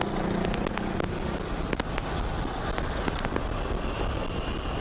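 Steady wind rush on the microphone and road noise while riding an electric scooter at speed through city traffic, with a few sharp clicks; the motor itself is barely heard.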